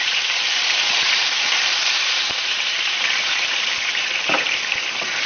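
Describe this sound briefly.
Hot oil sizzling steadily in a frying pan around lightly floured catfish pieces being shallow-fried.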